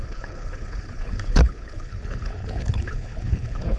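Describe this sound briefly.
Muffled low rumble and water noise picked up by an underwater camera, with occasional sharp knocks.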